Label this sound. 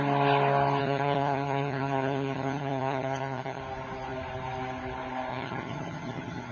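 airplane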